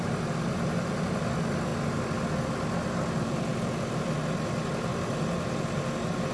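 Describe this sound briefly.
JCB 3DX backhoe loader's diesel engine idling steadily.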